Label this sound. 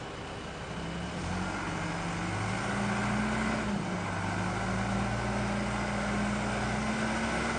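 backhoe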